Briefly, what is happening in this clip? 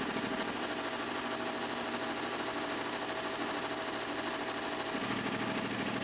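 Polar Air two-cylinder electric air compressor running steadily in regular mode, its intakes drawing through hoses to a pickup truck muffler that acts as an intake silencer.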